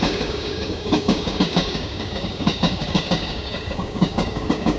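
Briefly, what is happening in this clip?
JR 211 series electric train passing close by, its wheels clicking in repeated groups over the rail joints above a steady running hum.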